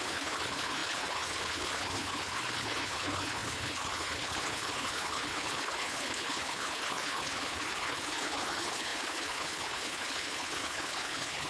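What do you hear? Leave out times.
Muddy water rushing out of concrete culvert pipes and pouring over a concrete apron in a steady flow.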